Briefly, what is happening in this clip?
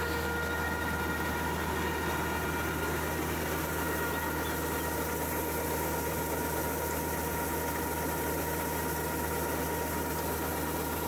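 Combine harvester and tractor diesel engines running steadily while the harvester unloads rice paddy through its auger: a constant low drone with a few steady higher whines above it.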